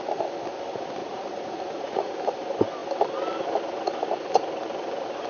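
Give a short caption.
Military helicopters, an Army Tiger and an MRH90, droning steadily as they fly off, with many short irregular crackling clicks over the drone.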